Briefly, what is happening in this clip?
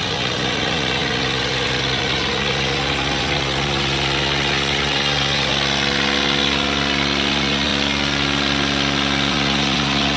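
Swaraj 855 tractor's diesel engine.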